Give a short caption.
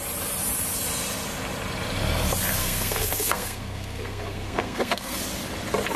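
Car tyre rolling slowly over a row of inflatable vinyl toys on asphalt: hissing bursts as air is forced out of the toys.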